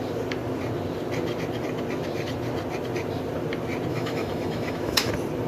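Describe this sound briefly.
Hand bearing scraper shaving a babbitt bearing surface in a series of light scratching strokes.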